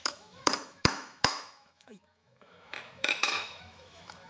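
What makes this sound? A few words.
hammer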